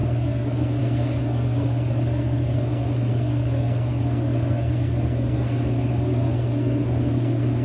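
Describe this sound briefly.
A steady, loud, low mechanical hum.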